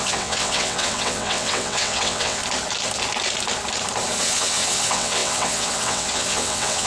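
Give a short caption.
Stuart model beam engine running on live steam, with a fast, rhythmic clicking over a steady hiss of steam.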